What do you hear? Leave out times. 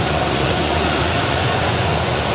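Diesel freight locomotives running steadily, with a steady engine tone over the noise of the rolling train.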